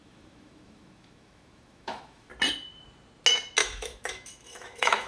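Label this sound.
pouring water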